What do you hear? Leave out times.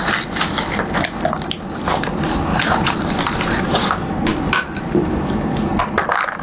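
Cardboard box and plastic packaging tray being handled, crackling and scraping with many sharp clicks, as a toy computer mouse is pulled out of its moulded tray.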